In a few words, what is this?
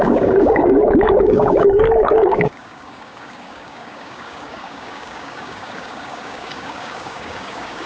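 water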